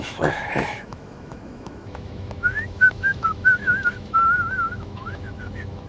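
A person whistling a short tune of quick notes with warbling trills, starting about two and a half seconds in and lasting about three seconds.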